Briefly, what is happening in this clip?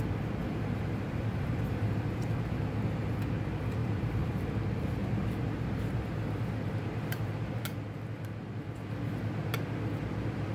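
Steady low hum of commercial kitchen machinery.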